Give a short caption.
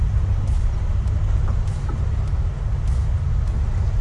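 A steady, loud low rumble with faint light ticks at regular intervals.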